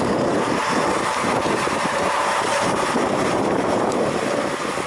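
Diesel trains' engines running as they stand at the platform: a steady rumble, with wind buffeting the microphone.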